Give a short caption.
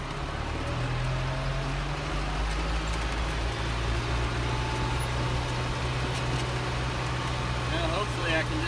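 Tractor engine running steadily as the tractor drives along.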